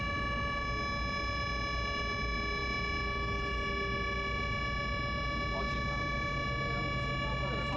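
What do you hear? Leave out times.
Train running on its rails, a steady low rumble heard from inside the carriage, with scattered clicks.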